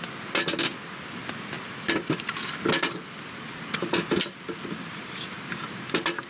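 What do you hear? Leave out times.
Split firewood logs set down one after another on the steel grate of a Snow Peak Takibi fire pit: a series of sharp wooden knocks and metallic clatters in small clusters, over a steady hiss.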